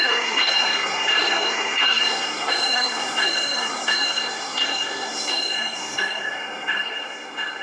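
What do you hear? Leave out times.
Union Pacific diesel locomotives rolling slowly past with a low rumble.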